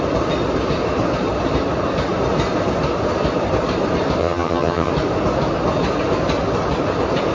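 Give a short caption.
Loaded sugarcane bins of a narrow-gauge cane train rolling past in a steady rumble of wheels on rail, with scattered light clicks.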